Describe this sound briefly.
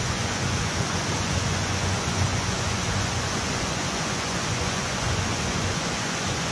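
Steady rush of water pouring through a dam's spillway gates, an even, unbroken noise with a faint low hum underneath.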